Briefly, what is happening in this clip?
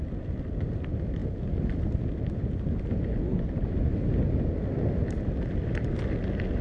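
Wind buffeting the microphone of a bike-mounted camera on a fast downhill ride: a steady, loud, low rumble.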